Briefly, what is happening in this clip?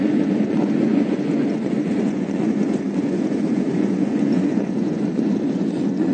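Airliner cabin noise from a window seat during landing: a steady rush of engines and airflow.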